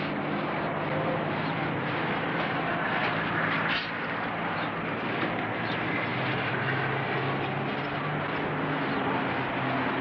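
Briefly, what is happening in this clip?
Loud, steady engine noise with a few low hums that shift slowly in pitch.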